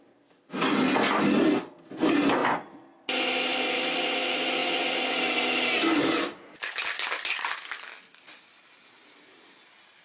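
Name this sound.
power drill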